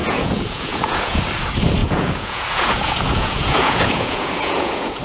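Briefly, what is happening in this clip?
Wind buffeting the microphone while riding a snowboard downhill, mixed with the board scraping and hissing over packed snow.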